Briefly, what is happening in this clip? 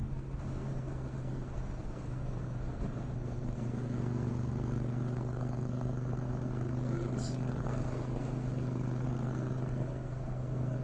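Motorcycle engine running at a steady cruise, heard from the rider's seat with a constant rush of wind.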